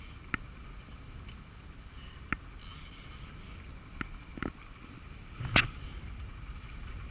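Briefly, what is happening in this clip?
Fishing reel clicking and ratcheting as line is wound in against a hooked striped bass.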